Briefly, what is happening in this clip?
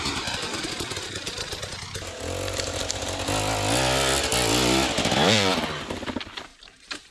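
Dirt bike engine running hard.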